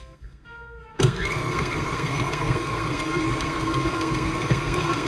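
KitchenAid stand mixer switched on about a second in: its motor spins up with a brief rising whine, then runs steadily as the wire whisk beats powdered-sugar icing.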